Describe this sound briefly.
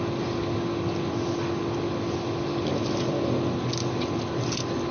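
Kittens chewing and crunching shrimp shells.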